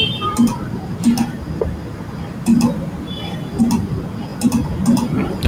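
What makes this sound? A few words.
computer mouse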